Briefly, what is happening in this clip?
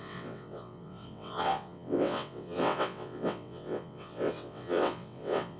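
Close-up biting and chewing of pieces of a thin baked clay pot: sharp crunches and clicks at irregular intervals as hard bits snap off between the teeth and are chewed.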